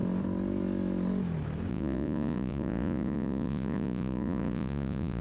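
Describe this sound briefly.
Dirt bike engine heard from the rider's helmet while riding, revving up and down again and again as the throttle is opened and closed over rough ground.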